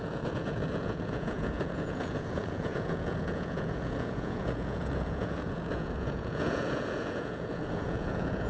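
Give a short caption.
Fire Maple FMS-300T canister gas stove lit with a click.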